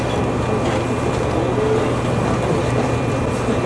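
Steady low hum of a stationary electric train standing at the platform, with a faint murmur of people around it.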